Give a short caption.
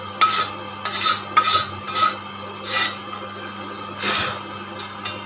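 Short metal-on-metal scraping strokes over a freshly arc-welded bead on a steel tube, cleaning the slag off the weld.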